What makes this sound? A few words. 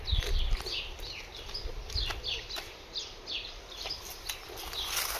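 dog chewing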